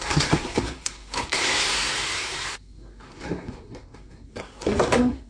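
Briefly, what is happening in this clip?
Kitchen breakfast-making sounds: scattered knocks and clatter of a cereal box and bowl.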